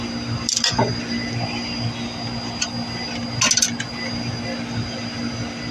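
Hand-tool disassembly of a flat-screen TV: sharp clicks and knocks as the last screw and the screwdriver come away, then a short clatter about three and a half seconds in as the main circuit board is lifted off its sheet-steel chassis. Under it runs a faint steady high tone.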